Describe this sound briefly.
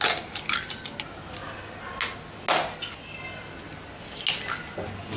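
Eggs being cracked on a stainless steel bowl: a few sharp taps and shell cracks.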